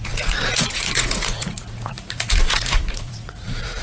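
Foil trading-card packs crinkling and tapping as gloved hands handle one and set it down on the table: a faint scatter of light clicks and rustles.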